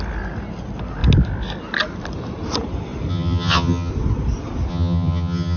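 A dull knock, then three sharp plastic clicks about a second apart as the flip cover of a weatherproof mains outlet is worked and a shore-power plug is pushed in, over a low, uneven rumble.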